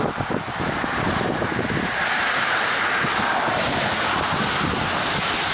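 Wind buffeting the microphone: an uneven, gusty rumble, with a steadier hiss that swells in the middle.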